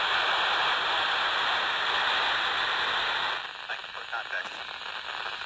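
Baofeng BF-F8+ handheld radio's speaker hissing with FM static while tuned to the weak SO-50 satellite downlink. Past the middle, for about two seconds, the hiss drops as a signal comes through carrying a faint, garbled voice, then loud static returns.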